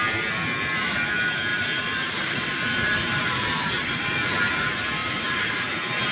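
Welding arc on a steel pipe joint, giving a steady electric buzz and hiss without crackle.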